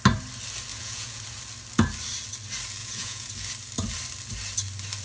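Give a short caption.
Arborio rice toasting in olive oil, sizzling steadily in a large nonstick pot while a silicone spatula stirs it.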